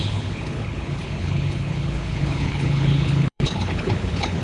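A vehicle engine running in the background, a steady low hum that swells toward the middle. After a brief cut, a few light metallic clicks as the diesel feed pump is handled in the vise.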